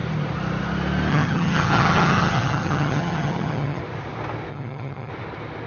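A motor vehicle passing: its engine and road noise swell to a peak about one and a half seconds in, then slowly fade.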